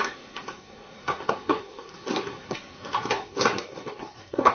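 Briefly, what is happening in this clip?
Plastic top cover of a Singer sewing machine being handled and pressed into place by hand, giving a string of irregular light clicks and knocks.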